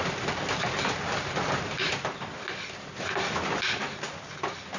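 Kitchen knife slicing chillies on a wooden cutting board: irregular sharp taps of the blade striking the board, about one or two a second.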